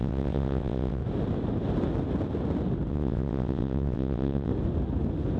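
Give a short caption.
Strong storm wind buffeting the microphone: a steady, loud rush of noise, heaviest in the low end.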